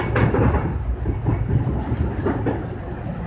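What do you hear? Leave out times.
Kintetsu 6020 series electric train running, heard from inside at the front.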